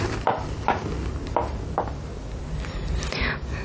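Footsteps on a hard floor: four sharp steps about half a second apart in the first two seconds, then a softer shuffle.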